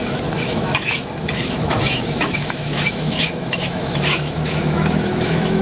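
Metal spatula scraping and clanking against a wok while fried rice is stir-fried, about two strokes a second, over a steady sizzle. A low steady hum runs underneath.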